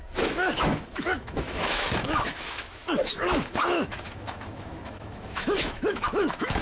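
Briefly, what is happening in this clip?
Film hand-to-hand fight: a rapid run of blows landing as thumps and thuds, mixed with short grunts and shouts of effort and a scuffle in the dirt.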